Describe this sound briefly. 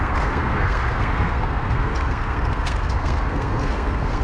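Steady rush of wind and road noise on a bicycle-mounted GoPro Hero 8 while riding, heavy low rumble, with scattered small ticks and rattles.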